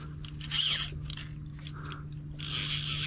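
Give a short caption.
A fly reel being worked while a hooked redfish pulls against a bent fly rod.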